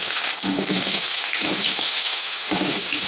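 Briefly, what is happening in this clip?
Cut potatoes frying in hot oil in a kadai.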